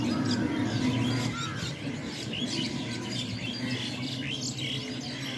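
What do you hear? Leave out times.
Many birds chirping and calling at once in a dense, overlapping chorus of short chirps.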